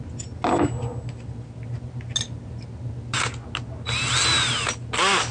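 A metal clink about half a second in as a bimetal hole saw is handled on its mandrel, then a cordless drill is briefly triggered twice near the end, its motor spinning up and winding down in pitch.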